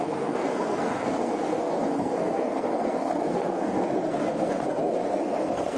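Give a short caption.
Skateboard wheels rolling over street pavement: a steady, loud rolling rumble with a few sharp knocks along the way.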